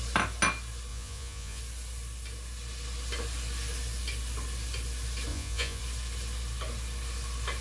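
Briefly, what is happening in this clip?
Garlic and onion sautéing in oil in a stainless steel pot on a gas burner, sizzling steadily while a wooden spatula stirs them, over a steady low hum.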